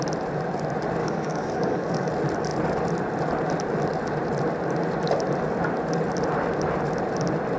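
Road bike riding in a racing pack, heard through a handlebar-mounted camera: a steady rush of wind and tyres on asphalt, with a light ticking about three times a second and one sharper click about halfway through.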